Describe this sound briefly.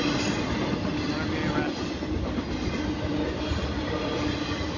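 Florida East Coast Railway freight train's cars rolling steadily past: a continuous rumble and clatter of steel wheels on the rails, with a steady tone running through it.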